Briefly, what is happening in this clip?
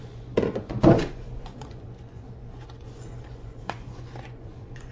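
Kitchen clatter: a few scattered knocks and clinks of utensils and containers against a stainless steel pot and the counter.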